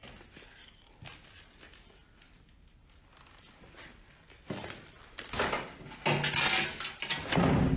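Loose rubble and broken tile clattering and scraping: quiet at first, then a run of loud knocks and scrapes from about halfway through, the loudest near the end.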